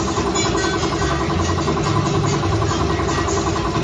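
Air compressor running steadily with a fast, even pulse, supplying air to a paint spray gun.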